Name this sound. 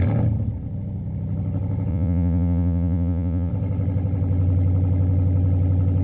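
truck engine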